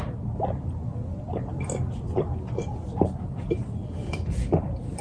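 A child gulping a drink from a glass, swallowing in short, regular gulps at about two a second.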